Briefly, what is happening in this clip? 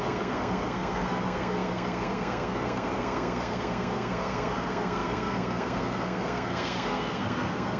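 Passenger boat's engine droning steadily under way, heard from inside the cabin, with the rush of water and wind along the hull.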